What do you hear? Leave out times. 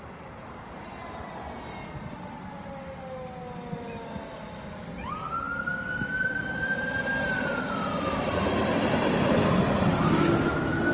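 Fire truck siren wailing as the trucks pass.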